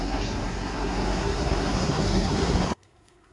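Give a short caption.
Hyundai wheeled excavator's diesel engine running loudly as the machine works, with a few knocks.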